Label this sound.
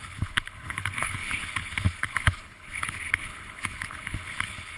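skis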